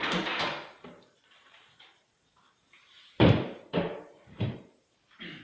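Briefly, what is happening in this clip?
Wood and clamp handling on a workbench.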